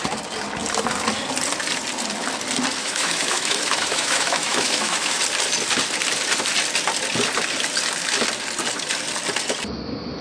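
Twin-shaft shredder's toothed cutting blades tearing and crushing flexible aluminium foil duct: a dense, continuous crackle and crunch of crumpling metal foil. It cuts off abruptly near the end.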